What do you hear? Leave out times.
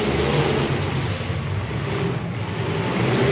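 Several demolition-derby cars' engines running and revving together.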